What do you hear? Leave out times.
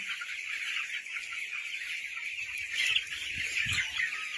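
A large flock of young broiler chicks peeping together in a dense, continuous chorus.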